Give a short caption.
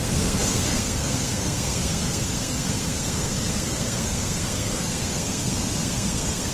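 Rushing water of a small forest waterfall cascading over rocks.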